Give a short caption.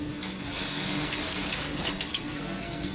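Industrial sewing machines running on a busy sewing floor: a steady machine hum with scattered clicks, and stretches of higher whirring that start and stop as the machinists sew.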